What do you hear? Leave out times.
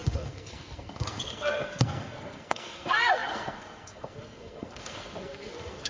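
Badminton players' feet thudding on an indoor court floor.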